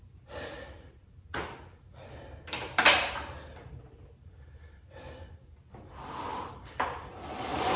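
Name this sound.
rowing machine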